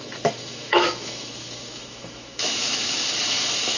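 Two sharp knocks as chopped onion is scraped off a wooden cutting board with a knife into a stainless steel pan. About two and a half seconds in, a steady sizzle of onions frying in hot oil starts abruptly.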